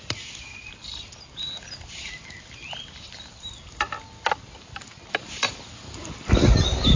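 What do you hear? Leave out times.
A metal skimmer clinking a few times against a cast-iron cauldron as a boiled chicken is lifted out of the broth, with faint bird chirps.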